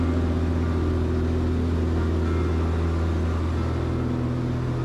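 Cessna 180's six-cylinder Continental O-470 engine and propeller running steadily, heard from inside the cockpit.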